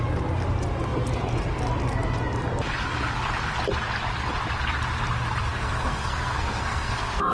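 Steady low rumble and hiss of outdoor background noise, with one sharp click about three and a half seconds in; a voice starts just before the end.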